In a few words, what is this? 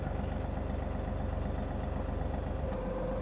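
tractor engine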